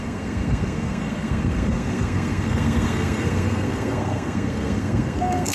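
Steady low rumbling background hum, like a running motor or fan, with a single sharp click about three-quarters of a second before the end.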